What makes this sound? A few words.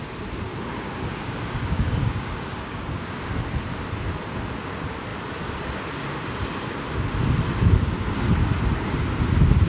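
wind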